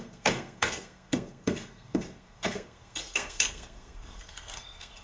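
Repeated blows of a hand tool chopping into insulated plasterboard at the base of a wall, about two to three strikes a second, about eight in all, stopping about two and a half seconds in; a few lighter knocks follow.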